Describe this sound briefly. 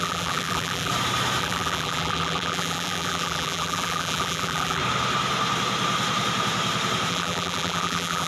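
Large band saw running and sawing lengthwise through a short hardwood log as it is pushed past the blade: a steady mechanical drone with a steady high tone over it.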